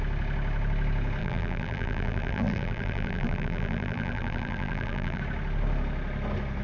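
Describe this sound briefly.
John Deere compact diesel tractor engine running steadily while it works its front loader in snow.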